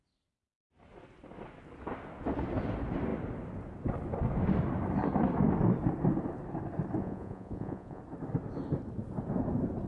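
Thunder rolling, starting about half a second in after a moment of silence: a low rumble that builds to its loudest around the middle with a few sharp cracks, then rumbles on and slowly fades.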